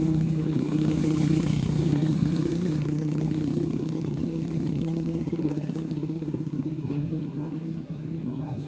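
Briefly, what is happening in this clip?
Vintage Vespa scooter's two-stroke engine running steadily under way.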